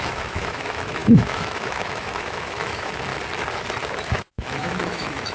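Steady hiss of rain falling, with one short, loud, low thump about a second in.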